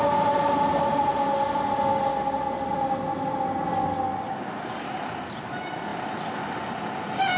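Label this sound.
siren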